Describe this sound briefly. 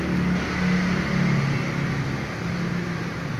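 A steady low motor rumble, such as a vehicle engine running nearby.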